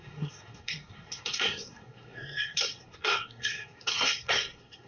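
Metal spoons clinking and scraping against ceramic bowls and plates during a meal: about nine irregular clinks, some ringing briefly.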